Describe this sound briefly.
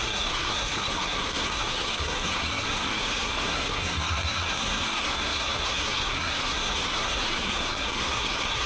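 Off-road go-kart's small engine running at speed through its torque converter drive, heard from the seat, with wind on the microphone making low rumbling swells now and then.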